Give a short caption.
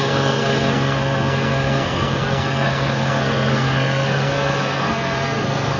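Small fishing boat's motor running steadily, a constant low hum with higher overtones.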